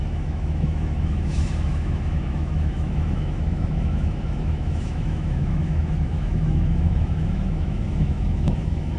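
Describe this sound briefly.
Fire engine's diesel engine running steadily with a low rumble as the truck pulls out of the station bay.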